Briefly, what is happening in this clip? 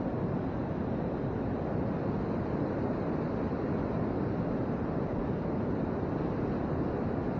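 A steady, even rushing noise with no breaks or distinct events.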